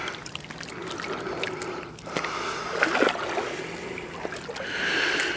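Shallow water sloshing and splashing as a carp is eased out of a metal-framed retention sling by hand, with uneven swells and small splashy clicks.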